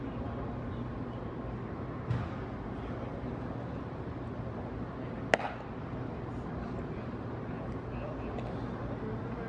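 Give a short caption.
Ballpark ambience with steady background chatter, broken by two sharp cracks.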